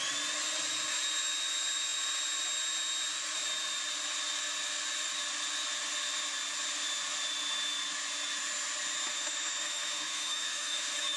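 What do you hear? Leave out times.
A small electric food processor runs at full speed, blending flour, butter and salt into pastry crumb with a steady high whine.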